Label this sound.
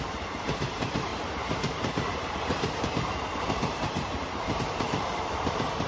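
passenger train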